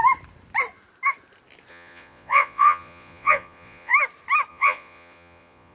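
A dog barking in short, high-pitched yaps, about nine of them in uneven bursts, stopping about four and a half seconds in.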